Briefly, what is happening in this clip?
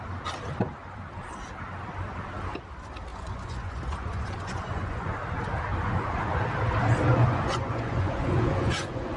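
Metal skimmer stirring and scraping rice in a large kazan, with several sharp clinks where it strikes the pot, over a steady noisy background with a low rumble.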